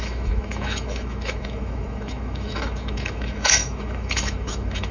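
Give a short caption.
Unboxing handling noises.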